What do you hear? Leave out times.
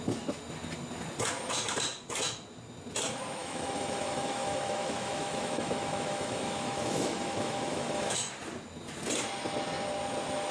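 Sharp metallic clicks and knocks.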